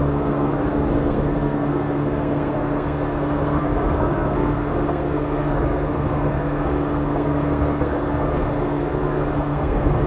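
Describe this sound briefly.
Car driving along: steady engine hum and road noise.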